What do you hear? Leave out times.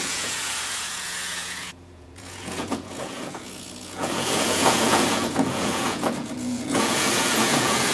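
Corded electric drill driving a hole saw into the sheet-metal fender of a car.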